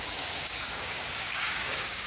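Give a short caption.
A steady, even hiss that grows slowly louder.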